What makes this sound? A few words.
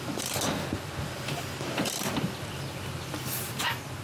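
ratchet wrench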